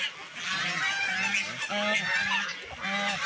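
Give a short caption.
A farmyard flock calling: geese honking among chickens, many loud, overlapping calls with no break.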